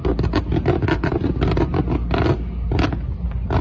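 Aerial fireworks going off in a rapid string of sharp bangs and cracks, about five a second, then two more spaced out near the end, over a steady low rumble.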